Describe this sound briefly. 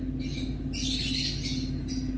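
Birds chirping in a quick, uneven series of short, shrill bursts over the steady hum of a small car's engine idling warm, heard from inside the cabin.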